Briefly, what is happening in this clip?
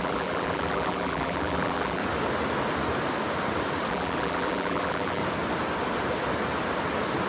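Shallow mountain river rushing over rocks in rapids.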